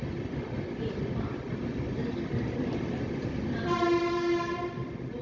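Indian express passenger train rolling slowly into a station, heard as a steady low rumble from the coach doorway. A horn blast of about a second sounds a little past halfway through.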